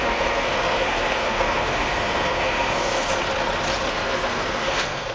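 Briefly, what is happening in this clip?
Steady noise of heavy machinery in a log yard: a diesel engine idling under a rail-mounted tower crane as it unloads a log truck with its grapple.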